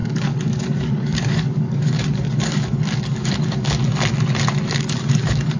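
COSORI air fryer preheating, its fan motor whirring with a steady low hum, with light clicks and taps of handling close by.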